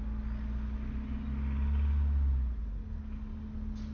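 An engine running steadily with a low hum, swelling louder about two seconds in and then easing back.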